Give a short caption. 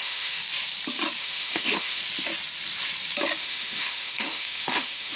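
Bitter gourd, egg and ground meat sizzling in a wok with a steady hiss, while a metal spatula scrapes and knocks against the pan.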